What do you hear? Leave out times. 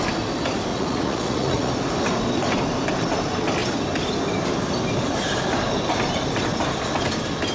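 Fairlie steam locomotive pulling away from the platform, its exhaust chuffing in a quickening beat over a steady low tone.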